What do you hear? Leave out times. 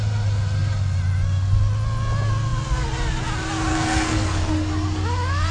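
YUXIANG F09-S RC scale helicopter in flight.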